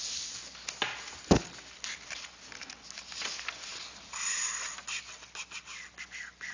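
Papers being handled and a pen writing at a desk: faint rustles and small clicks, with one dull thump about a second in.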